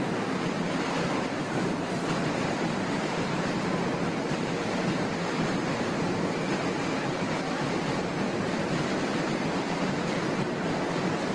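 Loud live carnival band and crowd, overloaded on a phone's microphone into a dense, steady wash of noise in which no tune or voice stands out.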